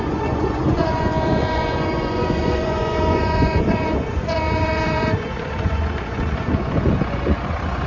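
Air horn on a passing tractor sounding: a blast of about three seconds, a short second blast, and a brief higher blast near the end. Tractor engines run underneath as a steady low rumble.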